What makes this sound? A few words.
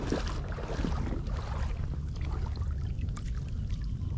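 footsteps in water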